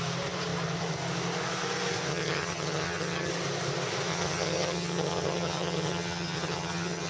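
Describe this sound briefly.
Engines of a pack of banger racing cars running together as they race round the track: a steady, loud mix of engine noise with no single standout event.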